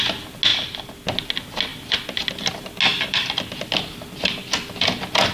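Screwdriver undoing the terminal screws on the back of a double wall socket and the copper wires being pulled free: irregular light clicks and ticks of metal and plastic, a few a second.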